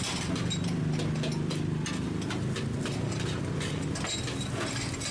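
A metal spatula and ladle scraping and clanking against a wok as fried rice is stir-fried, in repeated short strokes. A steady low engine-like hum runs underneath.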